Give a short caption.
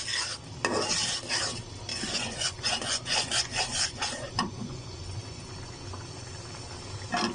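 Steel spatula stirring and scraping spiced onion masala around a karahi, with occasional knocks against the pan and the masala frying underneath.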